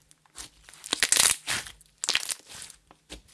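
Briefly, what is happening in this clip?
Hands kneading, folding and stretching thick glossy slime: sticky squelches with dense crackling and popping clicks.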